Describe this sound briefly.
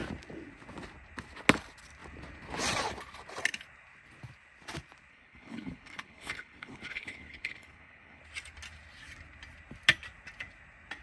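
Sharp metallic clicks and clinks, with a few swishing rustles, as a black-framed folding bow saw is unfolded and its blade fitted.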